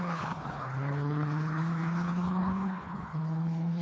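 Ford Fiesta rally car accelerating hard along the stage, its engine note climbing steadily. The revs drop sharply at two upshifts, about half a second in and about three seconds in.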